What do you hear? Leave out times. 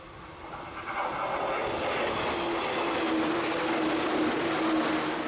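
Electric multiple-unit passenger train passing close by.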